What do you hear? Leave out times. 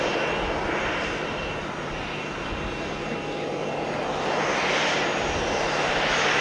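Boeing 737-800's twin CFM56-7B turbofan engines at low taxi thrust as the airliner taxis after landing.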